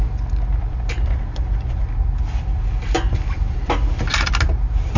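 Scattered light clicks and knocks from handling a rifle and earmuffs at a shooting bench, with a quick run of clicks about four seconds in, over a steady low hum.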